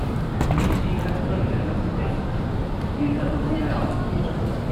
tokyo, airport, luggage belt
At the arrival zone. The sound of the luggage belt and passengers waiting for their suitcases.
international city scapes - topographic field recordings and social ambiences
Japan, 8 July 2011, 18:49